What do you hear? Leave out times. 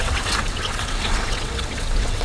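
Hands squelching and splashing in mud and shallow muddy water.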